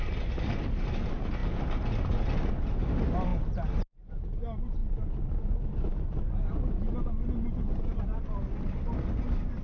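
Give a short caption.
Vehicle engine and tyre noise on a dirt road with wind on the microphone.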